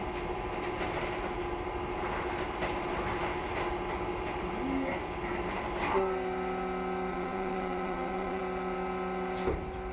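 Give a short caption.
Locomotive running at speed, a steady din of engine and wheels on rail with clicks over the rail joints.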